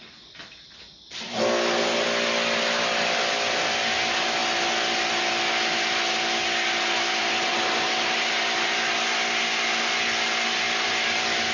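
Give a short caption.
Pressure washer spraying water inside a steel smoker cabinet: a loud, steady hiss of the jet on the metal over the machine's steady hum.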